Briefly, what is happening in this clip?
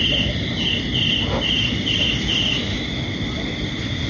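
Crickets chirping.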